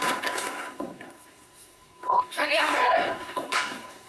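A short, loud beep at one steady pitch a little past halfway, of the kind used to bleep out a word, set among talking voices.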